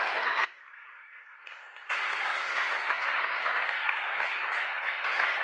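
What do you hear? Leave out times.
Audience applauding.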